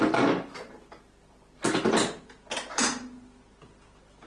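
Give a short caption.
1930 Siemens 52W valve radio being retuned between stations: its programme cuts out, and there are a few short sharp bursts of static and noise as the dial passes other signals.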